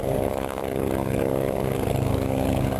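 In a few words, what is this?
helicopter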